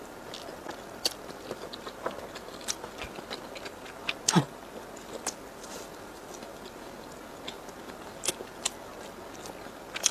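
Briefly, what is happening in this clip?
Close-up chewing and biting of pizza and spicy fire-chicken instant noodles, with wet mouth clicks and crackles throughout.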